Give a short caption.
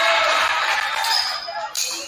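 Voices and crowd chatter in a gym.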